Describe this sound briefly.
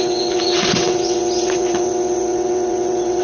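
Insects buzzing steadily, over a steady low hum, with a few sharp knocks.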